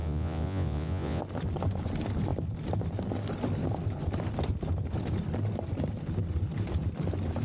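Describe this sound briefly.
Wind buffeting the microphone over a steady low rumble as a fat-tyre electric scooter towing a dog trailer rides across rough, grassy ground, with scattered knocks and rattles from the bumps.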